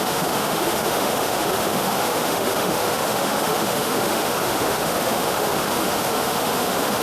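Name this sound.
stream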